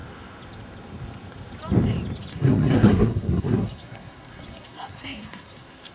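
Clip-clop of a llama's feet and a cart going along a road, with a person's voice in the middle for about two seconds.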